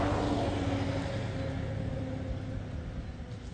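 A vehicle engine running with a low rumble and a hum that sinks slightly in pitch as it fades away.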